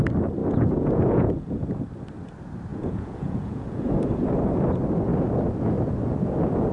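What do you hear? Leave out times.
Wind buffeting the camera microphone in a steady low rumble.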